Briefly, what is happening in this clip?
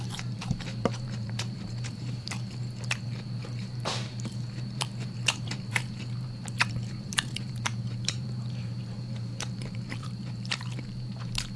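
A person eating rice with beef rendang and squid by hand, close to the microphone: irregular wet chewing smacks and mouth clicks.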